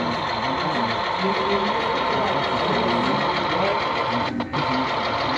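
HO scale GMD-1 model diesel locomotive running slowly along the track: a steady mechanical whir of its small motor and wheels on the rails.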